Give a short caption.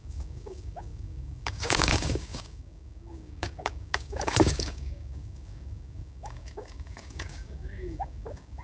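Natal spurfowl pecking and scratching at food on a tree stump: scattered light taps and clicks.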